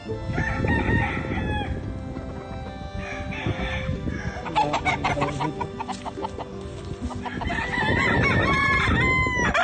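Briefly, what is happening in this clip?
Several roosters crowing one after another, about ten crows in all.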